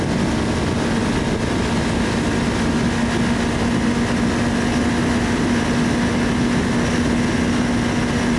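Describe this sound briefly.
2019 Honda CB650R's inline-four engine with an Akrapovic titanium exhaust, running steadily at high road speed, heard from on board over heavy wind rush.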